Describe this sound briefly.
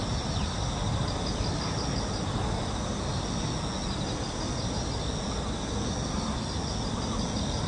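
Insects chirping.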